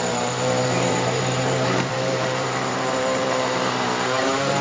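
A small engine drones steadily, rises in pitch just before it stops near the end.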